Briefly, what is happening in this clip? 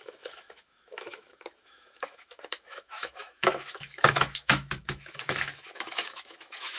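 Kitchen shears handled in their plastic-and-card retail packaging: scattered clicks and clinks of the metal scissors with handling noise from the pack.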